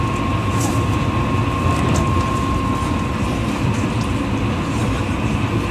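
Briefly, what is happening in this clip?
Moving train heard from inside the carriage.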